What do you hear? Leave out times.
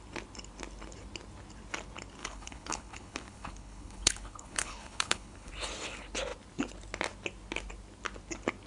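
Close-up eating sounds: biting and chewing a chocolate-coated ice cream bar, the chocolate shell cracking in many sharp, irregular crunches and clicks.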